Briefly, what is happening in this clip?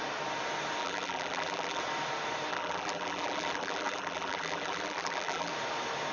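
Steady machine noise.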